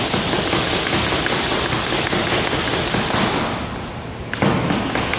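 A speed jump rope ticking rapidly and evenly against a wooden floor, mixed with the taps of the jumper's feet in alternating-foot speed steps. The sound dips about three and a half seconds in and comes back suddenly a second later.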